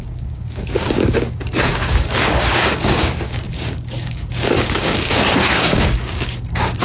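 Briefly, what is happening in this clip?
Fabric bolts being handled in a cardboard box lined with bubble wrap: irregular rustling and crinkling.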